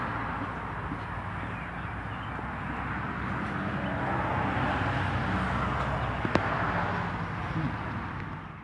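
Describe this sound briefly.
Steady outdoor background noise with a faint low hum, broken by a few short sharp clicks.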